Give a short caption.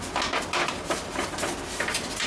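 A sheet of paper being folded and creased by hand.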